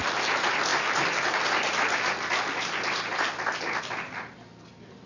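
Small audience applauding, the clapping dying away about four seconds in.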